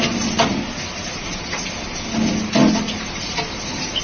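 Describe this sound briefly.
A few light knocks and clicks.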